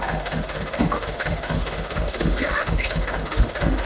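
Diesel engine of a Canter dump truck idling steadily, with an even low chugging.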